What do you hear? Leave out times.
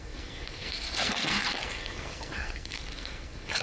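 A large hooked pike thrashing at the surface at the bank, sending up several separate splashes.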